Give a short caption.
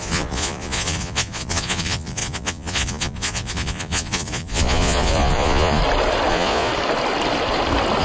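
Small campfire crackling, with irregular sharp pops and snaps.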